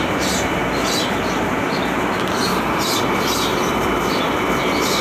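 Outdoor background: a steady hiss of ambient noise with short, high chirps repeating every half second or so.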